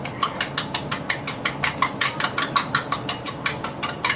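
Eggs being beaten in a bowl: a utensil clicks rapidly and evenly against the bowl's sides, about seven clicks a second.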